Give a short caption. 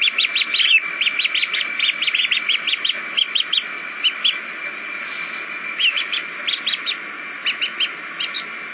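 Ducklings peeping, many short high chirps coming in quick clusters, over the steady splash of a stream of tap water pouring into a plastic basin.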